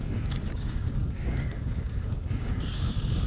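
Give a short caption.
Heavy wind rumble on the microphone as a single-speed cyclocross bike is ridden at race pace over rough ground, with frequent sharp knocks and rattles from the bike.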